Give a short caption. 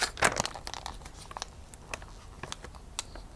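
Clear plastic wrapper on a tray of mochi rolls crinkling and tearing as it is pulled open by hand. Many irregular crackles.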